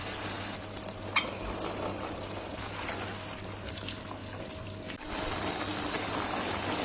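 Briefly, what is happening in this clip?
An eggplant and tomato stew sizzling steadily in a frying pan.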